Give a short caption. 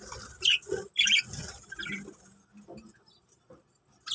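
Budgerigars chirping in short, scattered calls, with a few sharp clicks and rustling in between.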